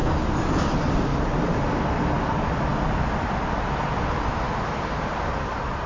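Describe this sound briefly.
A boat's motor running steadily with a low rumble.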